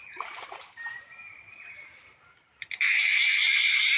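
A hooked fish splashing at the water's surface near the bank while it is played on a bamboo pole. It starts suddenly about three seconds in as a loud burst of splashing and lasts over a second.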